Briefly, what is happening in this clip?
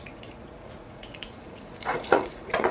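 Metal kitchenware clinking and scraping in irregular knocks: lard is spooned from a stainless-steel bowl into a frying pan, and the pan is shifted about on the gas range's cast grate.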